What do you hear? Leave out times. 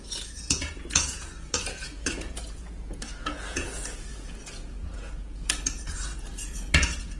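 Metal forks clinking and scraping against ceramic plates as two people eat noodles, in scattered sharp clicks, over a steady low hum.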